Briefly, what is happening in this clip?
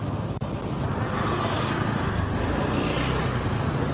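Street traffic: a motor vehicle's engine running close by.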